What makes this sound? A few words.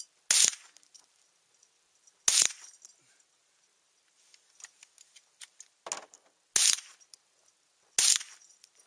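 rifle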